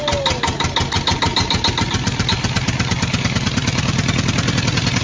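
Small engine running with a rapid, even putter of about ten pulses a second and a low hum that grows stronger after about two seconds.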